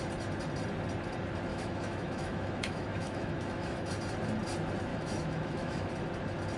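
Steady mechanical hum and hiss from a running machine, with faint irregular ticks and one brief high squeak about two and a half seconds in.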